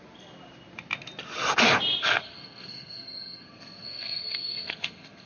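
Plastic clicks and knocks from handling an HP 88A laser toner cartridge while its OPC drum is being swapped, with one loud clatter of the drum and plastic housing about one and a half seconds in.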